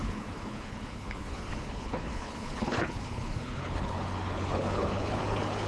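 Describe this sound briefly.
Mountain bike's knobby Maxxis tyres rolling over loose gravel with a steady crunching hiss, heard through wind noise on the action camera.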